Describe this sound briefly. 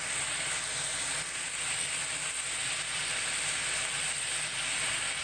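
Beef brisket pieces sizzling steadily in hot oil in a wok as they brown, with garlic, ginger and star anise.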